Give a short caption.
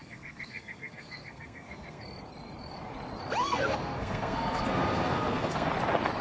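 Crickets chirping at night in regular, evenly spaced pulses.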